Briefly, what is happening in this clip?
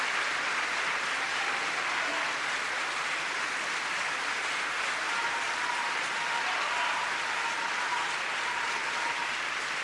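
A large theatre audience applauding steadily, greeting the tenor soloist as he comes on stage.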